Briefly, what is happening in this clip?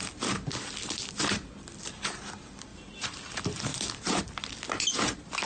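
Hands squeezing and poking slime, giving many short sticky pops, clicks and squelches in irregular clusters.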